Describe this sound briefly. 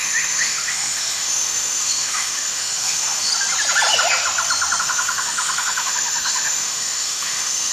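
Forest ambience: a steady high-pitched insect chorus.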